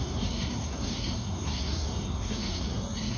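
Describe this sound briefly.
Night insect chorus.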